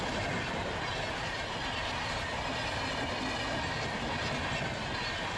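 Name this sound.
train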